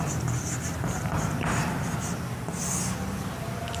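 Chalk writing on a chalkboard: a few short, sharp scratches and taps of the chalk as a word is written.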